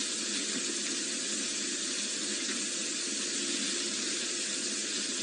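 Steady, even hiss with no distinct events.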